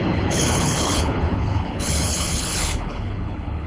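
3M 90 high-strength aerosol spray adhesive hissing from the can in two bursts. The first comes about half a second in, and the second, slightly longer, about two seconds in.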